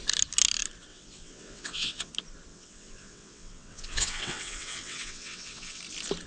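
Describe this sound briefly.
Handling noise of a fishing rod and spinning reel: scattered small clicks and rustles.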